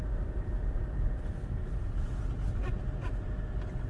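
Lada Kalina wagon heard from inside the cabin, a steady low rumble of the engine and running gear as the car creeps along in first gear. The engine and gearbox are still cold-soaked from −33 °C frost, with the gear oil thick.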